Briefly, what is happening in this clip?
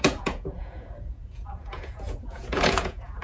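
Paper rustling and crinkling in irregular bursts as a folded paper packing slip is handled and unfolded.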